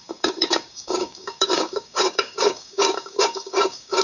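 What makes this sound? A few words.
screw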